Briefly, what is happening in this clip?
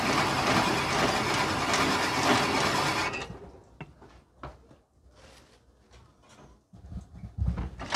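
Old-style cast-iron ice-shaving machine grinding a block of ice into fine shaved ice, a steady grinding rasp.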